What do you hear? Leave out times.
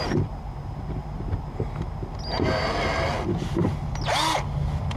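Cordless drill run in several short bursts, drilling out the rivets that hold the old bilge pump's mounting bracket, with scattered sharp clicks and knocks from the work.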